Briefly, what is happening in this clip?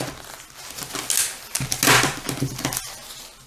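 Disposable gloves rustling as a folding ruler is picked up and unfolded, with sharp clacks as its segments snap open and it is laid down on the table.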